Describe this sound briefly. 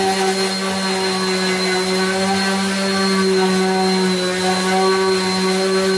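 Electric random orbital sander running at a steady speed while it sands the willow blade of a cricket bat, giving an even motor hum that holds one pitch throughout.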